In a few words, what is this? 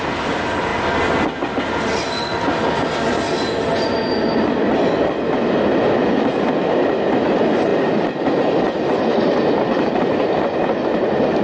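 train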